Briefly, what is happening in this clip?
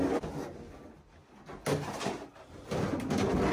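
Knocking, scraping and clattering handling noises in a small bathroom.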